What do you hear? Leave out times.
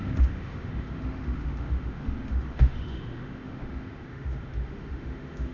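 Typing on a computer keyboard: irregular key clicks.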